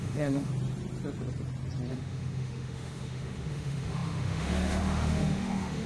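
A motor vehicle's engine running steadily, growing louder about two-thirds of the way through as it comes by on the road.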